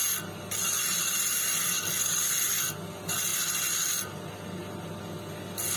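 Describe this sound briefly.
Jasper cabochon being polished on a spinning polishing wheel.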